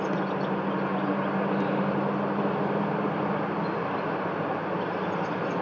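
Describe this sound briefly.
Steady low rumble and hum of distant motor traffic.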